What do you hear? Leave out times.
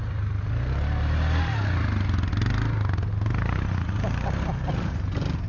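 All-terrain vehicle engine being ridden hard, its revs climbing and dropping back again and again.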